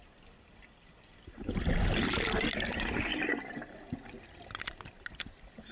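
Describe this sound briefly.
Scuba diver breathing through a regulator underwater.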